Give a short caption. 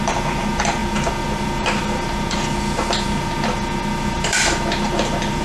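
Light, irregular clicks and ticks of a hand tool working loose the set screws of a pinball flipper assembly.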